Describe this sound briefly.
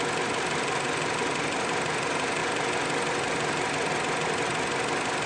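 A 2011 Dodge Avenger's 2.4-litre four-cylinder engine idling steadily under the open hood.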